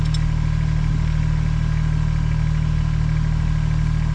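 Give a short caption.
Kubota tractor's diesel engine running steadily.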